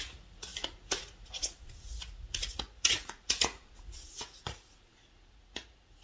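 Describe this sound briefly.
A deck of oracle cards being shuffled by hand, faint.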